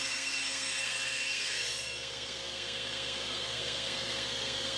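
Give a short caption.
SawStop table saw running, its blade cutting through a half-inch ABS plastic blank fed along the fence.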